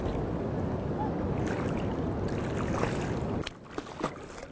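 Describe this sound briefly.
Water noise: a rushing, rumbling haze with a few sharp clicks.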